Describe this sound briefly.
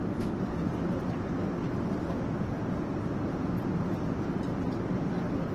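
Steady cabin rumble inside an Airbus A320 passenger cabin, with a couple of faint clicks.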